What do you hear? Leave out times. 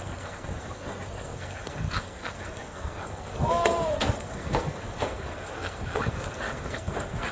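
A large flock of domestic laying ducks quacking and chattering continuously.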